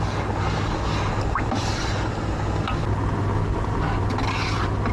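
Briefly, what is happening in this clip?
A steady low machine hum, with a few sharp clinks and knocks of a ladle against a plastic bucket and a glass measuring cup as liquid plastisol is scooped.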